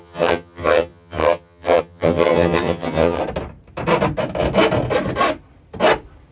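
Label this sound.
file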